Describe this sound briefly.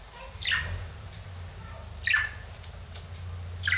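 Budgerigar giving three short falling chirps.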